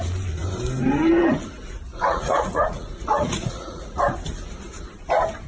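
Dogs barking in a barn in short separate barks, with a quick run of three a little after one and a half seconds in, and one low drawn-out call about half a second in.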